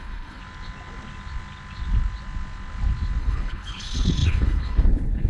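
Wind buffeting the microphone, a low uneven rumble that swells and fades, with a faint steady tone beneath it. A brief high-pitched call sounds about four seconds in.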